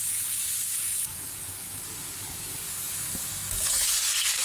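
Sliced onions sizzling in hot oil in a frying pan. About four seconds in, tomato slices go into the pan and the sizzle suddenly gets much louder as they hit the oil and are stirred.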